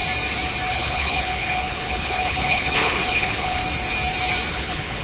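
Steady hiss of falling rain, with a faint steady high tone underneath.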